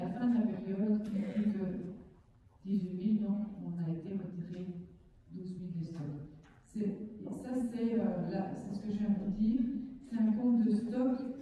Ottignies-Louvain-la-Neuve, Belgique - A course of accounting
A course of accounting in the Agora auditoire.
Ottignies-Louvain-la-Neuve, Belgium, 11 March 2016